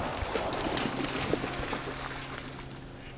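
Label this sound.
shotgun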